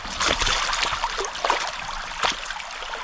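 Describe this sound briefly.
Boots wading step by step through a shallow rocky creek, with splashes and clacks at irregular intervals over the running water's trickle.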